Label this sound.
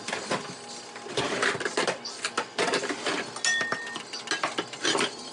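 cookware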